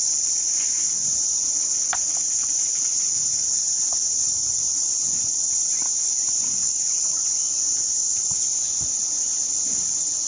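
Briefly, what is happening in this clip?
Steady high-pitched drone of an insect chorus in the bush.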